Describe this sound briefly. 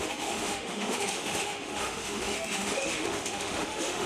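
Continuous metallic jingling and clinking amid the general noise of a street crowd.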